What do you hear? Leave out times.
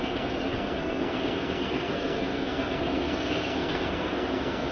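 Diesel locomotive engine running in the distance, a steady low hum with a few held tones that slowly grows louder as the train approaches.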